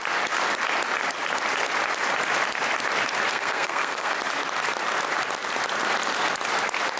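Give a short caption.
Sustained applause from a large audience: many hands clapping at once, unbroken and even in level.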